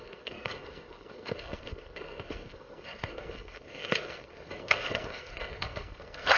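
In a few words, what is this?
skis on snow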